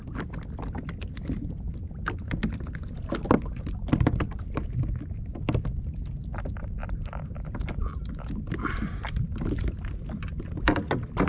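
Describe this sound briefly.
Water lapping and slapping against a sit-on-top kayak hull, with frequent small knocks and taps on the hull, over a steady low wind-and-water rumble.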